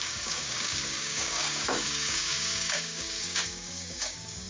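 Sliced artichoke frying in olive oil in a frying pan, sizzling steadily while it is stirred and tossed. A few sharp clicks come through the sizzle in the second half.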